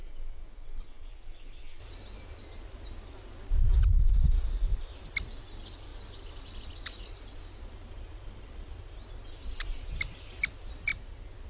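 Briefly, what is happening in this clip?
Small birds singing and calling.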